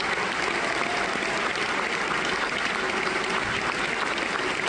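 A large theatre audience applauding steadily, with dense clapping that holds an even level throughout.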